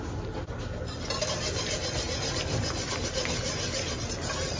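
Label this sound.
whisk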